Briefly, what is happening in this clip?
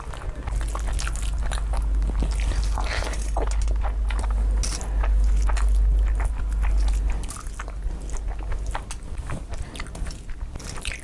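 Close-miked chewing and mouth smacking of a mouthful of rice and curry, with wet squishing from a hand mixing rice and curry.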